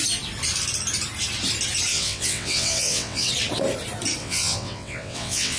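Dry coconut coir fibre rustling and crackling as hands stuff and press it into a clay pot, with one short knock a little past halfway.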